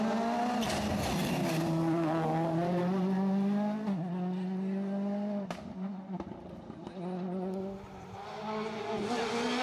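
1.6-litre turbocharged World Rally Car engines at full effort through tight tarmac bends: first a Ford Fiesta RS WRC, its revs climbing and dropping with quick gear changes and a sharp crack about six seconds in. The engine fades away, then a Citroën DS3 WRC comes up loud near the end.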